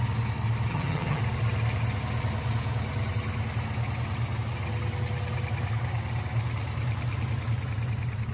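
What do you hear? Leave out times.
Engine of a custom 1964 Chevrolet C10 panel truck idling steadily.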